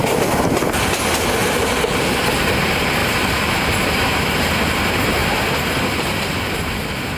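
A moving passenger train heard from inside a carriage: the steady running noise of the wheels on the track. It fades out near the end.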